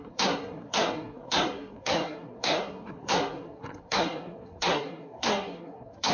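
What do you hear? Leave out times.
Diamondback 5.56 AR pistol fired semi-automatically.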